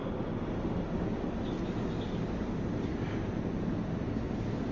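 Kawasaki R211T subway train rolling to a stop at a station platform: a steady rumble of wheels on rail, with a short sharp burst of noise near the end.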